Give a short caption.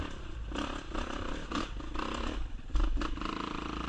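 Kawasaki KX450 four-stroke single-cylinder dirt bike engine running hard on a rough trail, its pitch rising and falling as the throttle opens and closes. Frequent knocks and rattles come from the bike over the uneven ground.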